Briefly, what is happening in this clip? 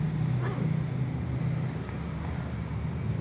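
A cat's low, continuous rumbling growl while it eats close to the microphone, with faint clicks of eating over it.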